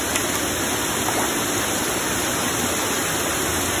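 Steady rush of water splashing and bubbling into round plastic fish tanks from their inflow pipes.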